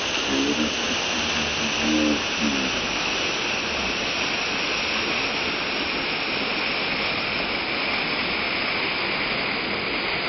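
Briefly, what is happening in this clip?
Steady loud rushing of a waterfall, a dense hiss whose brightest part slowly sinks in pitch.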